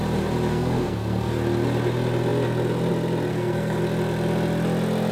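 Ferrari 360's V8 engine running steadily at low revs.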